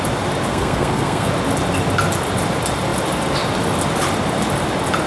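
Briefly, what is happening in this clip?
Stirring rod rapidly stirring clear PVA glue with borax solution in a small plastic beaker: a steady, even noise with scattered light clicks of the rod against the beaker, as the glue cross-links and thickens into slime.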